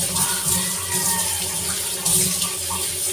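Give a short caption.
Kitchen tap running steadily into a stainless steel sink, the stream splashing through a bunch of Malabar spinach (alugbati) leaves as they are rinsed.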